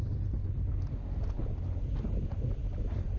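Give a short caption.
Motorcycle engine running at road speed, a steady low rumble under heavy wind noise rushing over the microphone.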